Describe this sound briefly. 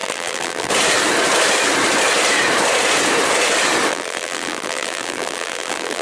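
GO Transit bilevel passenger train passing close at speed: a loud, steady rush of wheels on rail with a regular clickety-clack from the rail joints.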